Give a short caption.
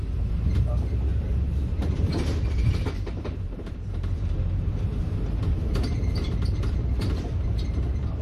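Volvo B5LH hybrid double-decker bus running, heard from the upper deck: a steady low rumble of drivetrain and road, with occasional rattles and knocks from the body.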